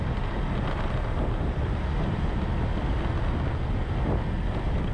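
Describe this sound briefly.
Steady low rumble of wind on the microphone and road noise from a moving bike, unbroken throughout.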